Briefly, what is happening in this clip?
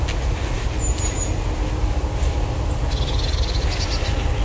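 Wild birds calling.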